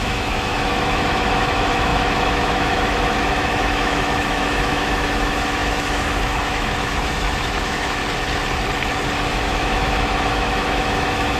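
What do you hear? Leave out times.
A machine running steadily: a continuous mechanical hum with several steady tones over a noisy bed.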